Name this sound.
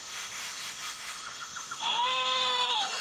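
goat, lion cub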